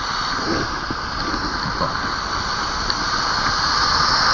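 Steady rush of wind and tyre noise on a wet road, picked up by a camera on a moving bicycle, growing a little louder towards the end.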